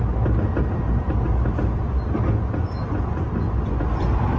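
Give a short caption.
Tokyu new 5000 series electric train running at speed, heard from inside the driver's cab: a steady rumble of wheels on rails.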